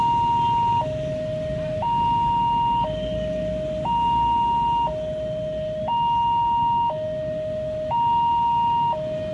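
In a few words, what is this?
crossing alarm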